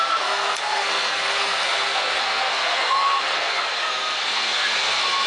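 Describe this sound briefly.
Boeing 737-800 cockpit background noise in descent: a steady rushing hiss of airflow.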